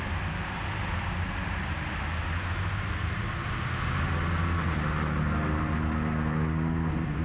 Cock o' the North Road Races ... Oliver's Mount ... Ultra lightweight / Lightweight motorbike practice ...
Scarborough, UK, 24 June 2017, 09:30